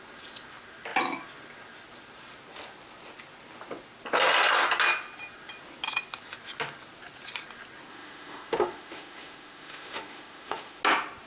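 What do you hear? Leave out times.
Small metal claw weights being handled and hooked onto the knitting under a knitting machine's needle bed: scattered metallic clicks and clinks.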